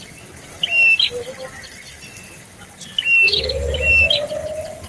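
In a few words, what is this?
tailorbird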